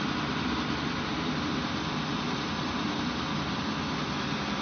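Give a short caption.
Engine-driven transfer pump running steadily and loudly while it sucks chemical out of the induction cone into the sprayer tank.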